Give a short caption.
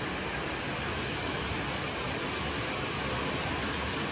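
Steady rushing noise of wind and surf, with a fluttering low rumble from wind across the microphone.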